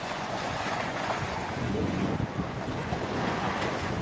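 Steady wind buffeting the microphone over choppy bay waves splashing against a concrete seawall.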